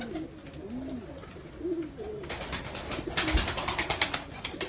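Domestic pigeons cooing: a series of low, arching coos. In the second half there is a quick run of sharp clicks and one low thump.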